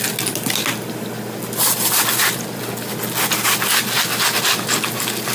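Chef's knife cutting through peeled watermelon on a cutting board: faint, scattered crunching and light taps of the blade against the board, with a sharper click about half a second in.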